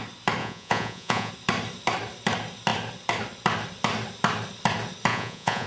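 Wooden mallet hammering a plastic bottle into the mouth of a metal cannon barrel to wedge it in tight as the projectile. Steady, even blows come about two and a half a second, each with a short ringing decay.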